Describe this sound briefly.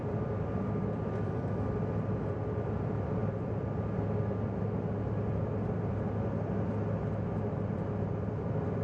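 Cabin noise inside a Bombardier CRJ900 climbing after takeoff: the steady drone of its two rear-mounted turbofan engines and rushing air, with a low hum and a higher whine held steady throughout.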